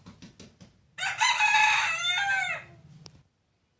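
A rooster crowing once, starting about a second in and lasting under two seconds, its pitch dropping at the end of the call.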